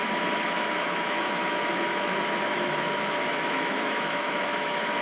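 Steady background hiss with a faint high-pitched hum of two steady tones: the noise floor of a voice-over recording, with no distinct events.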